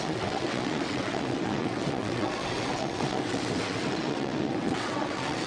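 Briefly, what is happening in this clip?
Loaded freight wagons rolling past at close range, their wheels clattering steadily over the rail joints.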